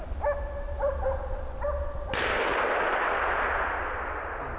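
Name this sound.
rifle shot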